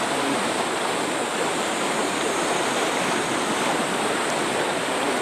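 A flooded stream rushing fast and high after days of rain, a loud steady wash of muddy water.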